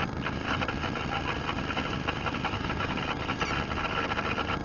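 Steady engine and vehicle noise heard inside the car's cabin through a dashcam microphone, with a fast, even buzzing rattle running through it.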